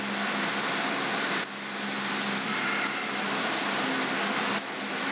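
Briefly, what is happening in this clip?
Loud steady hiss with a low hum underneath, like a motor or fan running, dipping briefly a few times.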